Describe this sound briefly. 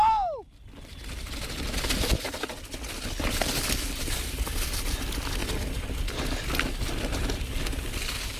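Knolly Delirium mountain bike descending fast over rocky, leaf-covered singletrack. Wind buffets the camera's microphone over the rattle of the bike and the clatter of the tyres over rocks and roots, with frequent sharp knocks.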